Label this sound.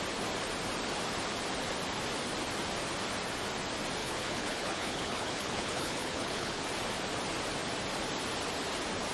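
floodwater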